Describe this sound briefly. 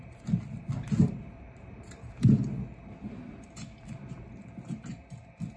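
Chinese cleaver chopping through a yellowtail head on a plastic cutting board.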